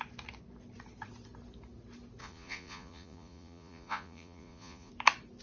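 Scattered small clicks and rattles of plastic ignition wiring connectors being handled and pushed onto the coil packs of a Mercury 2.5-litre 150 hp outboard powerhead, with one sharper click near the end.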